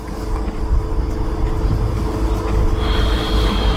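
A man breathing close to a clip-on microphone, heard as low rumbling noise that slowly grows louder, over a faint steady hum. A thin high tone comes in about three seconds in.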